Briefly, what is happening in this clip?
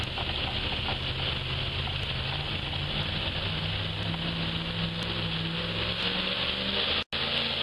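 High-powered pulling vehicle's engine running hard under load on a pull, its pitch rising and falling.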